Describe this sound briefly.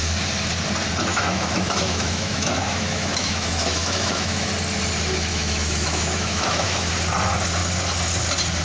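Hydraulic excavator's diesel engine running steadily under load, with broken limestone clattering and scraping against the steel bucket as it digs.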